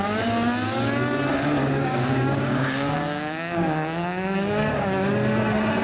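Several race car engines revving on a dirt track, their overlapping pitches rising and falling as the drivers accelerate and lift. There is a brief dip about three and a half seconds in.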